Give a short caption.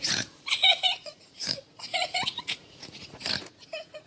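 A child's excited squeals and giggling in short, high-pitched bursts, with no clear words.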